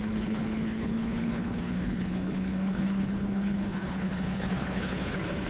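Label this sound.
ATV engine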